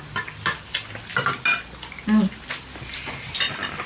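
Metal forks and spoons clinking and scraping against dinner plates during a meal, with a quick run of clinks in the first two seconds and a few lighter ones later. A short voiced sound comes about halfway through.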